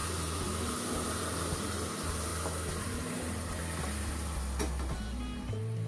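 Vegetables and gravy poured into hot mustard oil tempered with panch phoron, sizzling and hissing loudly, then slowly dying down as the liquid cools the oil. There are a couple of light clinks of the pan against the pot near the end.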